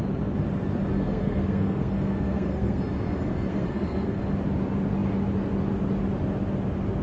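E6-series Komachi Shinkansen train creeping slowly along the platform toward the waiting Hayabusa to couple up: a steady rumble with a constant low hum.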